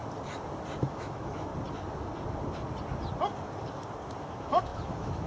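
Belgian Malinois giving two short rising whines, about three and a half and four and a half seconds in, over steady outdoor background noise. A single short thump comes about a second in.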